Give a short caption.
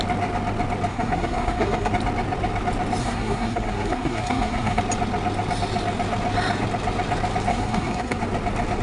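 A steady mechanical hum with a constant whine that does not change.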